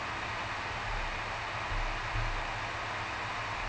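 Steady background hiss with a low hum underneath, with no distinct events.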